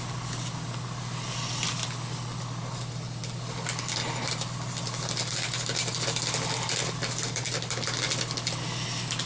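Small folded seed packet crinkling and being tapped as it is opened and shaken out over soil, a flurry of light ticks and rustles between about three and a half and eight and a half seconds in. A steady low hum runs underneath.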